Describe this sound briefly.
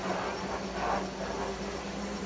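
Safari ride truck running steadily, heard from inside the open-sided vehicle: an even engine and road noise.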